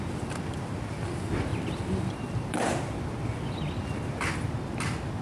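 Sharp, hard clicks from the Tomb Guard soldiers' drill on the stone plaza, one at a time and unevenly spaced, the loudest about halfway through with a short ring after it. Under them is the faint hush of a silent crowd.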